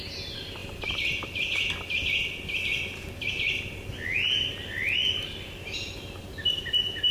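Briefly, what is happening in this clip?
Small birds singing.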